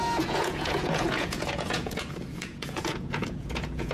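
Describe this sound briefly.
Nemonic thermal sticky-note printer feeding paper.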